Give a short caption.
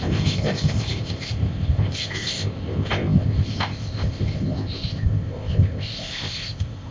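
Vintage subway train running through an elevated station at speed without stopping: a steady rumble of steel wheels on the rails, with several short, higher-pitched bursts of wheel noise over the top as the cars go by.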